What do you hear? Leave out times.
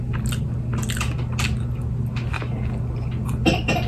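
Close-miked chewing of a mouthful of cheeseburger, with many small crunchy clicks, over a steady low hum.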